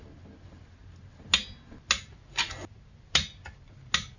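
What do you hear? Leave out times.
About nine short, sharp metallic clicks at uneven spacing, from a long-handled wrench being worked on bolts on the snowmobile's engine.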